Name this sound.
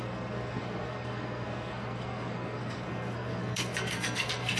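spatula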